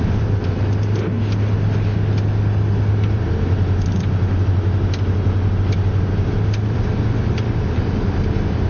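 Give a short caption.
Car engine and tyre noise heard from inside the cabin while driving on a snow-covered road: a steady low drone that steps up and down a little in pitch as engine speed changes, with a few faint clicks.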